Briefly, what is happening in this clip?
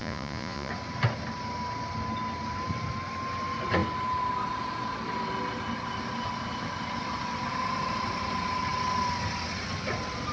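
Farm tractor engines running as the tractors haul sand-laden trailers, with a steady high whine over them.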